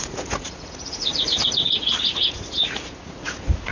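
A songbird singing outdoors: a fast run of about a dozen high chirps, stepping slightly down in pitch, starting about a second in and lasting under two seconds. A few faint clicks come along with it.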